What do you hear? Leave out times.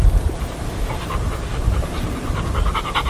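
A Labrador retriever panting quickly after a retrieve.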